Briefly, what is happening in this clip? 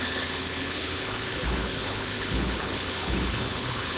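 Sasso K600 CNC bridge saw running.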